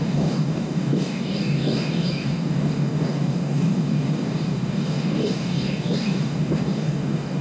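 A bird chirping a short high phrase twice, a few seconds apart, over a steady low hum, with a few faint light knocks.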